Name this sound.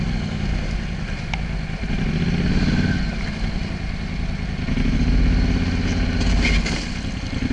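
ATV engine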